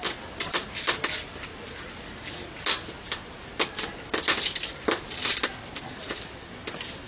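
Irregular clicks and clinks of steel kitchenware: a spoon tapping a small steel pan, and steel plates and bowls knocking as food is served and eaten, with one sharp clink about three seconds in.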